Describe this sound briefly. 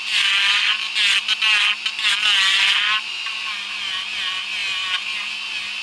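A gouge cutting a spinning lid on a Powermatic 3520B wood lathe, heard sped up, so it comes across as a high, warbling screech that swells and fades with each pass.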